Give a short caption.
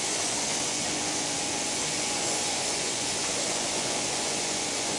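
Machinery of a plastic film washing and recycling line running: a steady mix of mechanical noise with a couple of faint steady hums.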